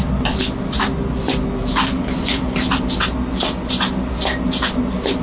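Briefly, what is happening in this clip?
Hand work at a bakery table as shaped rounds of bread dough are brushed with glaze and topped with sesame seeds.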